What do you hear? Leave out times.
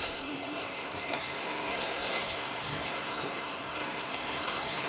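Upright vacuum cleaner running over carpet with a steady motor whine, crackling and clicking as it sucks up scattered debris.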